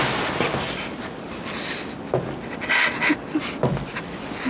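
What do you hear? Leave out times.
Hushed room tone with faint rustling of cloth, a few soft thuds and small clicks as people shift about.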